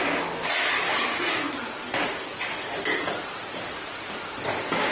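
Several separate sharp metal clicks and clinks, the loudest right at the start, as a small canister-top backpacking stove's burner and folding pot-support arms are handled.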